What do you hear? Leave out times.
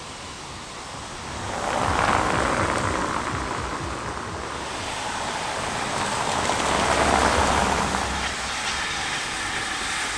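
Steam locomotives working under steam.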